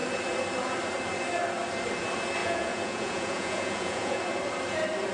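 Lollipop production-line machinery running with a steady whirring noise and a few constant whining tones.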